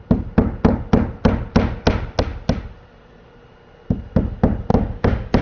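Hammer driving nails through the nail hem of a horizontal siding panel: two runs of quick, even blows, about three a second, with a short pause between the runs.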